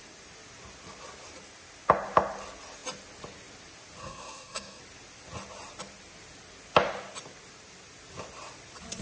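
Steel meat cleaver cutting raw beef on a thick round wooden chopping board: irregular knocks of the blade on the wood, three of them sharp and loud, with softer cuts and slicing in between.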